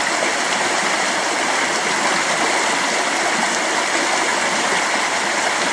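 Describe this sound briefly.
A rocky stream rushing over small cascades and a low waterfall, a steady, even splashing.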